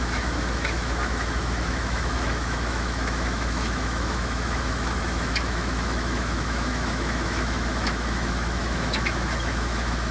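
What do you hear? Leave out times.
A truck-mounted concrete mixer pump running: a loud, steady engine drone with machinery noise over it.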